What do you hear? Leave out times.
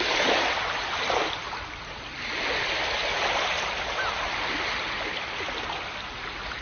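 Gentle surf: small waves breaking and washing up a sandy beach.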